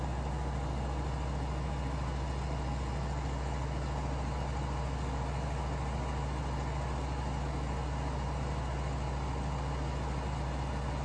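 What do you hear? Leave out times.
Steady drone of a propeller aircraft's engine and propeller in cruise, heard inside the cabin: a loud low hum with a constant rushing noise over it.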